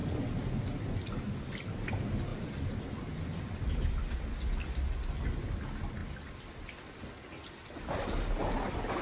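Steady heavy rain with scattered drop ticks and rolling thunder. A deep rumble swells about three and a half seconds in and fades, then a louder thunder surge breaks in suddenly about seven and a half seconds in.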